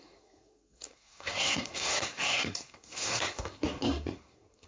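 Qualatex balloon hand pump inflating a 5-inch latex round balloon. A run of about three rushing pump strokes, each about half a second long, starts about one and a half seconds in. Three strokes fill the balloon to about 4 inches.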